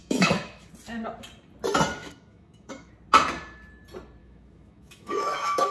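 Cookware being handled: a glass pot lid and nonstick pots knock and clink a few times. The sharpest clink, about three seconds in, rings on for about a second.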